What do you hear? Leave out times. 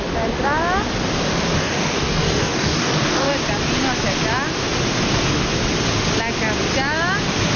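Small forest waterfall pouring into a pool and river: a loud, steady rush of falling water.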